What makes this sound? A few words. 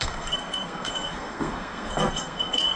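dog bell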